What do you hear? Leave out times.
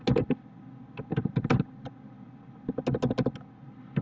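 Typing on a computer keyboard: rapid key clicks in four short runs, with brief pauses between them.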